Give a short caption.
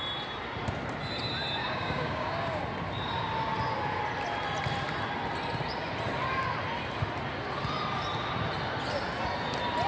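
Din of a busy volleyball hall: many voices talking at once, with sneaker squeaks and the thud of the ball being played during a rally, and short high-pitched tones sounding now and then across the hall.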